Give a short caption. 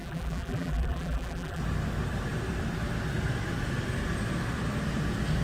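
Steady low rumble of outdoor background noise, even throughout, with no clear event standing out.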